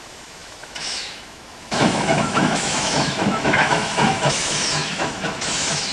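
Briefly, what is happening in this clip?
Steam locomotive working slowly.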